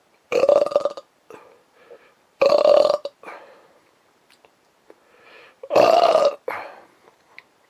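Three loud burps, each well under a second long, two to three seconds apart.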